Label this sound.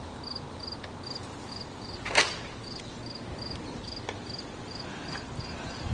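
insect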